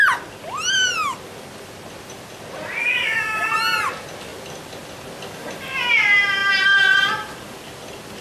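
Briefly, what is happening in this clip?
Two-week-old Bengal kittens mewing.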